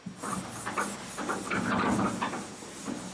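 Board eraser wiping a chalkboard in repeated back-and-forth strokes, a dry rubbing hiss that starts about a third of half a second in and is loudest midway.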